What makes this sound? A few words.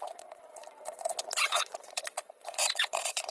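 trigger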